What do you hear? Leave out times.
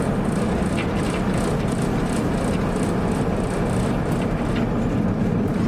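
1947 PCC streetcar running along its rails, heard from inside: steady running noise with a low motor and gear hum that shifts in pitch as the car's speed changes.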